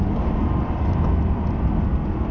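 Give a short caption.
A stock 2002 Subaru WRX's turbocharged flat-four engine is heard from inside the cabin under hard racing, its revs rising and falling as it is driven on studded tires over ice, over a constant heavy low rumble.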